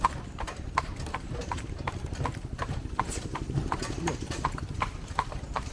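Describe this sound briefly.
A carriage horse's hooves clip-clopping on a paved path in a steady, even rhythm.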